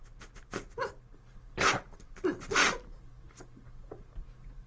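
A woman sobbing: shaky, catching breaths and whimpers, with two louder gasping sobs near the middle.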